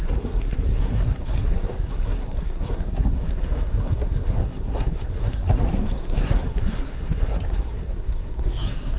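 Low, steady rumble inside the cabin of a Mahindra XUV500 driving slowly over a rough, rocky dirt track, with scattered knocks and rattles as the tyres and suspension take the bumps.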